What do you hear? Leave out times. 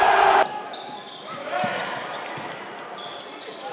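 Game sound in a basketball gym: a ball bouncing on the hardwood and voices from players and crowd, with loud surges and abrupt jumps where plays are cut together.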